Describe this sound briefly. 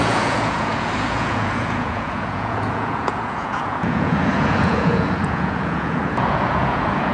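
Outdoor background noise with a faint, steady engine drone, such as distant traffic or an aircraft overhead. It changes abruptly several times, as if cut between recordings.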